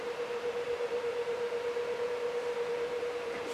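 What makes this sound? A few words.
hum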